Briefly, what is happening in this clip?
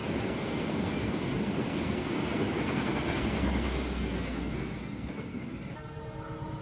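Indonesian passenger trains passing at speed: a steady rumble and rattle of coaches on the rails with clickety-clack of the wheels.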